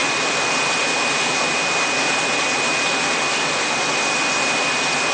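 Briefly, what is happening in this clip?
Steady hiss with a constant high-pitched whine running through it.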